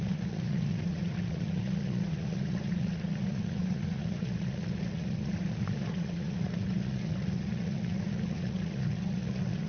pumped mine water drains emptying into the basin
Ida-Virumaa, Estonia, 5 July